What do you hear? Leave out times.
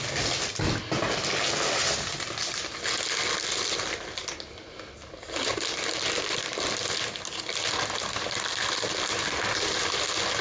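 Plastic packaging bags crinkling and rustling close to the microphone as latex garments are unwrapped and handled.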